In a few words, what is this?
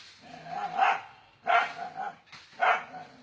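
dog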